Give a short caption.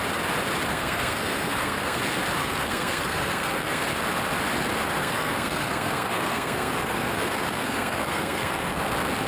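Loud, steady rush of airflow over the onboard camera of a flying FPV wing.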